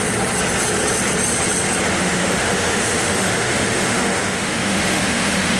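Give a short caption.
Log band sawmill running under load, its blade sawing lengthwise through a bayur (Pterospermum javanicum) log. A steady hiss of the cut sits over the continuous drone of the mill's drive.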